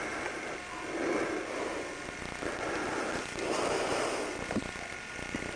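Rustling and scraping of someone moving through dry brush and forest litter, in several swells, with a few soft knocks about four and a half seconds in and near the end.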